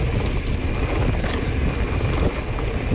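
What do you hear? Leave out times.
Wind rushing over the camera microphone and the rumble of a 2021 Giant Trance X 29 mountain bike rolling fast along a dirt trail, with small rattles from the bike.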